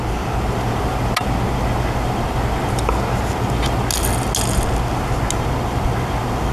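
About five short, sharp plastic clicks and taps as fingers handle and turn a Matchbox diecast toy truck with a plastic glass-pane rack, over a low steady hum.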